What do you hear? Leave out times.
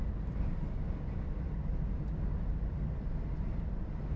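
Volvo FH 460 truck's 13-litre six-cylinder diesel engine running steadily on the road, a constant low drone mixed with road noise.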